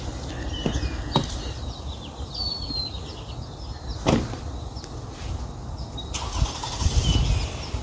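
Outdoor lakeside park ambience: a steady low rumble with a few short bird chirps and a soft knock about three and a half seconds in.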